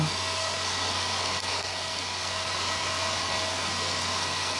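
Cooling fan of an Izumi MAX 120 inverter welder running steadily at full speed: a constant airy whoosh with a low hum underneath.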